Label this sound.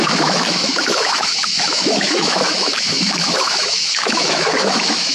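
kayak paddle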